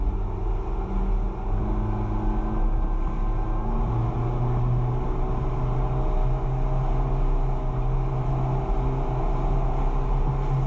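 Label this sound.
boat engine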